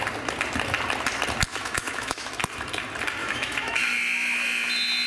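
Gym game sounds: voices shouting over crowd noise, with sharp knocks of a basketball bouncing on the hardwood floor. About three and a half seconds in, the scoreboard horn sounds a steady buzz for about two seconds, marking the end of the game as the clock hits zero in the fourth period.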